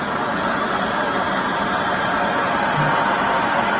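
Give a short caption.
Hair dryer blowing steadily, drying a wet guinea pig's coat.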